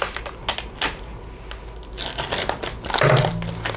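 Plastic poly mailer being cut and torn open at its seam: quiet crinkling and tearing of the plastic with a few light ticks, then a louder crinkle a little over three seconds in.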